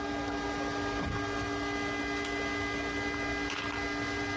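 Steady mains hum, several tones held together, from the electrical setup while about 10 amps still flows through the meter's test leads. A few faint clicks come in near the end.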